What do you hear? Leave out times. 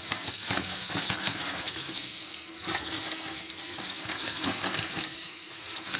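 Small electric motors of battery-powered plastic toy trains whirring, with a busy rattle of plastic gears and wheels on plastic track.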